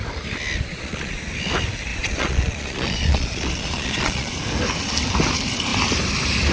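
Wind rumbling on the microphone, with scattered soft footsteps on grass and gravel.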